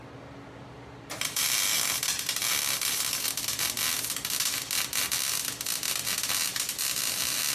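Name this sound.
arc welder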